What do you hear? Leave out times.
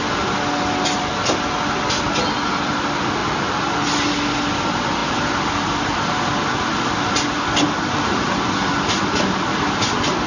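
LDPE pipe extrusion line running: steady machine noise from the cooling tanks and their pump motors, with a steady tone that breaks off now and then and scattered sharp clicks.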